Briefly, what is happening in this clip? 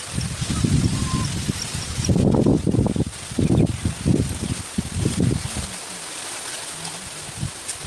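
Wind buffeting the microphone in gusts.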